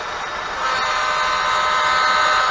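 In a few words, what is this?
model train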